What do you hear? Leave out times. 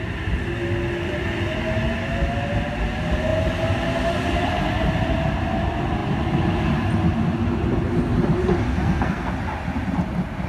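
Sydney Trains OSCAR H-set electric train pulling out and gathering speed: its traction motors whine, rising in pitch, over the rumble of the cars rolling past.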